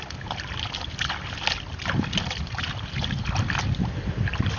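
Water poured from a plastic bowl trickling and splashing down a plastic chute, in many small splashes over a low rumble.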